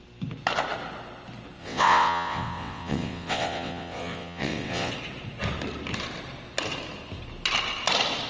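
A pickleball rally: sharp pops of paddles hitting the plastic ball, and the ball bouncing on the wooden floor, about one every second. Each hit rings on in the echoing gym.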